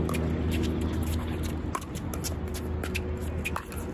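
Pickleball paddles striking the ball in a rally: about five sharp pops at uneven intervals. A steady low engine hum from a vehicle runs underneath and fades away.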